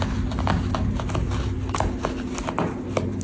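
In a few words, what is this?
rustling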